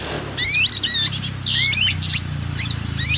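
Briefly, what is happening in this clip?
A busy chorus of tepus babbler calls.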